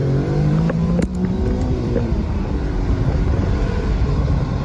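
Infiniti G35's 3.5-litre V6 on a Magnaflow exhaust, accelerating hard: the revs climb, a gearshift about a second in drops the pitch, and then it pulls and climbs again. Wind noise comes through the open windows.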